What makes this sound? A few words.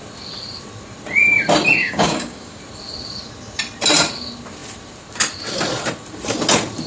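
dishes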